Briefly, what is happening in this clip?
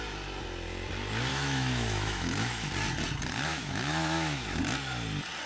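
Enduro dirt bike engine revving up and down over and over as the throttle is opened and shut in quick bursts, with a few knocks and clatter from the bike.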